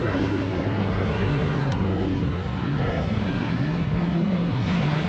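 Can-Am Maverick X3 side-by-side's engine idling steadily, its pitch shifting slightly a couple of times.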